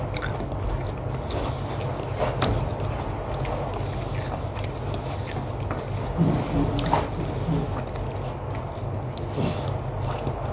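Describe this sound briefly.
Close-miked eating: chewing mouthfuls of rice and vegetable curry eaten by hand, with many small wet mouth clicks and smacks, over a steady low hum.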